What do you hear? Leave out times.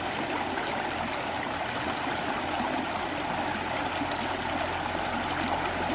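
Shallow stream rushing and splashing over rocks in small rapids, a steady, even flow of water.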